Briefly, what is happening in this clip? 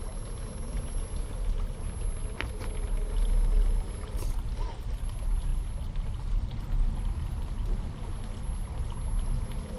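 Low, steady rumble with water sounds, and at times a faint rising-and-falling whine from a small RC crawler's electric motor, all played back slowed down, so lower in pitch.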